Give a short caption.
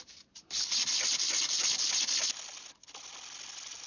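Sandpaper rubbed by hand over the ribbed brass body of an antique blowtorch burner. A few faint handling knocks come first.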